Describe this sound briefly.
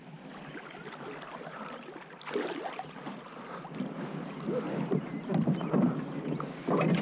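Kayak paddle strokes splashing in the river, with water slapping against the kayak hull.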